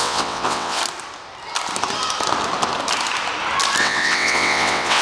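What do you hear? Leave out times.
Children's step team stepping: many sharp foot stomps, hand claps and body slaps from a group of dancers, with a few short voices mixed in.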